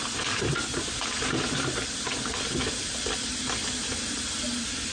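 Hot water running from a kitchen tap in a steady hiss, left on to warm an ice cream scoop. Sharp clicks and knocks of containers being handled come over it in the first half.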